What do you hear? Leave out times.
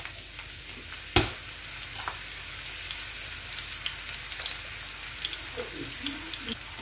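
Sliced brown mushrooms sizzling and crackling in hot olive oil in a nonstick frying pan.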